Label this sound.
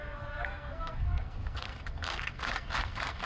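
team clapping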